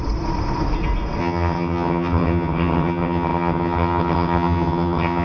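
Steady road and engine noise heard from inside a car driving at highway speed, a constant low rumble with tyre hiss.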